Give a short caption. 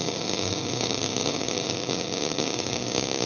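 MIG/MAG welding arc with 0.9 mm solid wire under shielding gas, laying a straight bead on steel tubing in a push direction.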